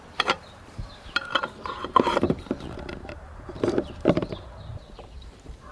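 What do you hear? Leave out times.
Filled glass jars being handled: metal screw lids clicking on and jars knocking down on wood and a ceramic bowl.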